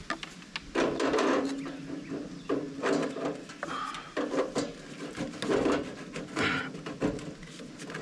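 Irregular clicks, knocks and clatters of hand tools and hardware being handled during electrical work.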